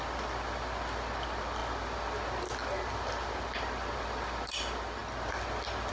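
Someone eating finger food: faint chewing and handling sounds over a steady low hum, with a few short sharp clicks. The loudest click comes a little before five seconds in.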